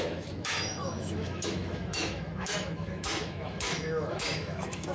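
Blacksmith's hammer striking red-hot sheet metal held in tongs on an anvil, in a steady rhythm of about two blows a second, over a steady low hum.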